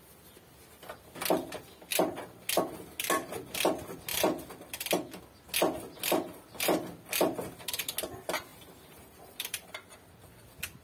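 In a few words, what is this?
ratchet wrench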